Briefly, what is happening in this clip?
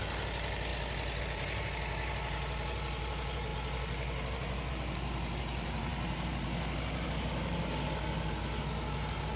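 Aprilia Tuono V4 1100 Factory's 1077 cc V4 engine idling steadily.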